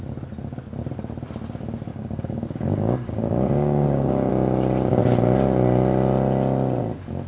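Mazda RX-3's bridge-ported 13B rotary engine with a choppy, lumpy burble at low speed. About two and a half seconds in it revs up as the car pulls away, holds the higher note for about four seconds, then drops back to the lumpy burble near the end.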